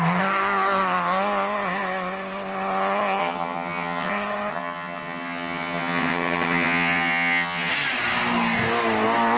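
Rally cars at full throttle on a tarmac hillclimb, engines revving hard and dropping back through gear changes, with a short tyre squeal past the middle.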